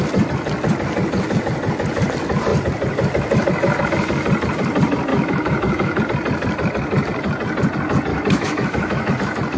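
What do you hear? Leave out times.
Boat engine running steadily at a constant speed, a fast, even low pulsing, with the hiss of water and wind over it.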